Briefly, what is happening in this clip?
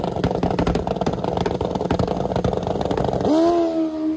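Turbocharged drag motorcycle held at high revs on the line.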